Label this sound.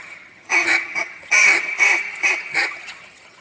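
duck call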